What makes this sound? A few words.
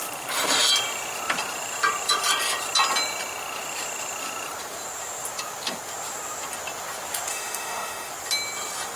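engine repair work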